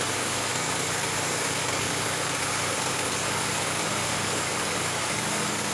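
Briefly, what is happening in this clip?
Horizontal band sawmill's 16 HP engine running steadily while the band blade saws through a hard teak log.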